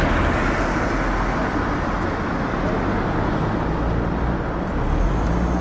Berlin: Vermessungspunkt Maybachufer / Bürknerstraße - Klangvermessung Kreuzkölln ::: 30.11.2011 ::: 16:24
Berlin, Germany, 30 November 2011, 16:24